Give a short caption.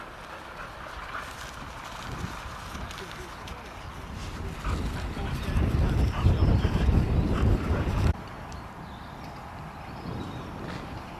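Gundogs panting, with faint voices in the background.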